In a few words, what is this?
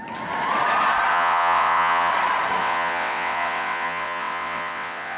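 audience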